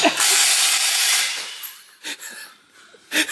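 A loud, steady hiss lasts about a second and a half and then fades out. Near the end comes a short burst of a man's voice.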